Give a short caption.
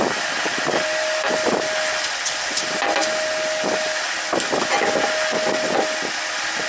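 Metal motorcycle parts, a bracket and a swingarm, being handled and set down on a wooden workbench: scattered knocks and clinks.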